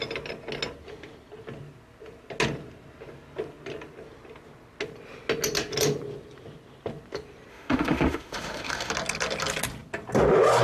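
Metal clinks and knocks as a bronze rod is fitted into a metal lathe's chuck and the jaws are worked with the chuck key. About a second before the end, the lathe starts and runs with a steady whine.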